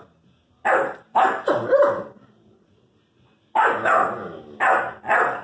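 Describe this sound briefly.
Irish wolfhound puppy barking and yowling, "talking" in a run of pitched, wavering vocal bursts.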